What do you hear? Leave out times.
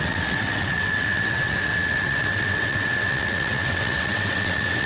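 Heavy truck driving at highway speed, heard inside the cab.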